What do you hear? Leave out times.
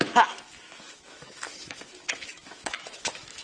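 A basketball bouncing and knocking on a concrete driveway in irregular hits.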